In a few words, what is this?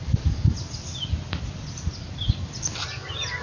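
birds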